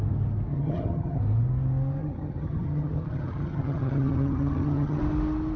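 Nissan GT-R engine and road noise heard inside the cabin at motorway speed. The engine note steps up in pitch about one and a half seconds in as the car picks up speed, and a higher engine tone rises through the second half.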